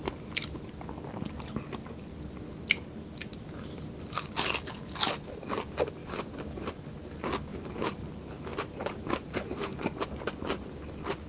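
Close-miked chewing of crispy deep-fried pork, a run of sharp crunches and wet mouth clicks, loudest about three and a half to four and a half seconds in.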